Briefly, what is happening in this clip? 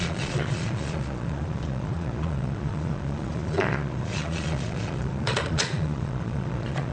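Metal parts of a mini lathe carriage lock being handled and fitted by hand: scattered clicks, light knocks and short rubbing scrapes as the aluminium clamp block and bolt are set against the steel carriage and ways, over a steady low hum.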